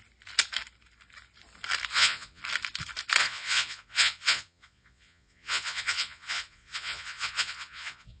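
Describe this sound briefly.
Stickerless plastic 4x4 puzzle cube having its layers turned by hand, in runs of quick clacking turns with short pauses between, while the cube is solved the normal way after its parity fixes.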